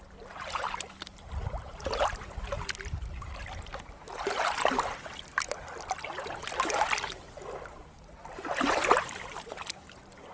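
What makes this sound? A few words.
lake waves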